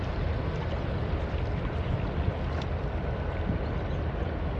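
Steady low rumble of a freight train rolling across a steel truss trestle, mixed with the rush of the river below, with a few faint clicks.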